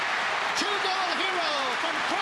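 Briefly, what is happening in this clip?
Large stadium crowd cheering and clapping after a goal, with many voices shouting over a steady wash of applause.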